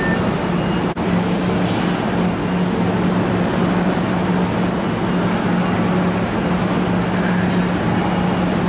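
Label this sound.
train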